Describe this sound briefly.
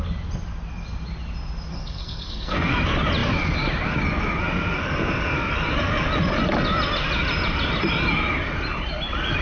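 Traxxas Summit electric RC monster truck's motor and gears whining, rising and falling in pitch with the throttle, over the rumble of its tyres on rough ground.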